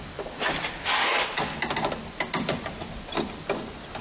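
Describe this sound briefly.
Wire strippers cutting and stripping heavy electrical wire: irregular sharp clicks and snips.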